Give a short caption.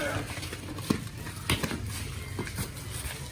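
Background sound of an outdoor street basketball game: scattered sharp knocks from the play over a low steady hum.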